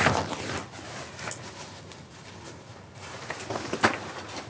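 Close handling noise from clothing: fabric brushing the microphone near the start, then scattered small clicks and knocks, with a sharp click about three and a half seconds in.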